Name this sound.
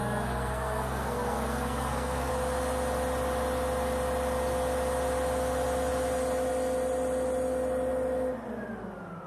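crane engine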